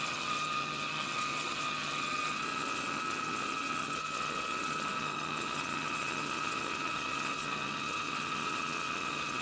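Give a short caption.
Electric motor and propeller of an E-flite Apprentice S 15e RC airplane heard from onboard in flight: a loud, steady high whine.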